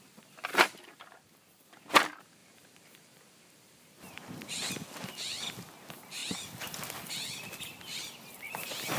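Two short, sharp, loud sounds about a second and a half apart. From about four seconds in, a busier outdoor bed follows: high bird chirps and soft crunching, like steps on dry grass.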